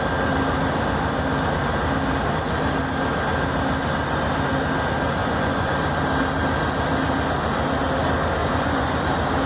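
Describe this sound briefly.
An Amtrak GE Genesis diesel locomotive's engine running at a steady pitch as the locomotive rolls slowly past. It makes an even, unbroken drone with a faint hum.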